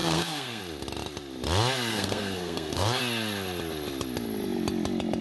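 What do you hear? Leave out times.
Husqvarna 281XP two-stroke chainsaw ripping lengthwise along a wooden plank, its engine revving up and falling back several times.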